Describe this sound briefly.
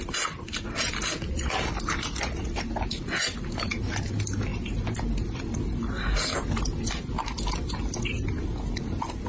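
A person chewing and smacking on spicy braised fish close to the microphone, with many short mouth clicks and smacks scattered throughout.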